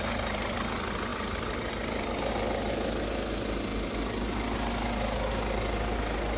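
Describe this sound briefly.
A 2014 Hyundai Tucson's CRDi 16-valve common-rail diesel engine idling steadily, heard with the hood open.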